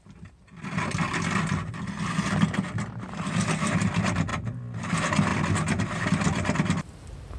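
Power drill with a hole saw cutting through a bus's sheet-metal floor from below, running in three stretches with short pauses. A single sharp knock comes near the end.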